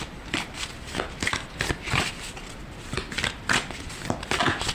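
Round tarot deck being shuffled by hand: a string of short, irregular card clicks and snaps, a few a second, with a louder cluster about four and a half seconds in.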